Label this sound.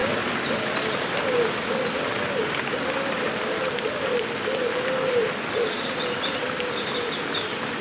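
rain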